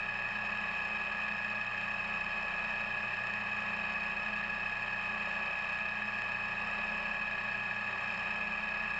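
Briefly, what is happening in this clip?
CNC milling machine's end mill cutting an aluminum soft jaw under flood coolant: a steady machining sound with a high-pitched whine throughout.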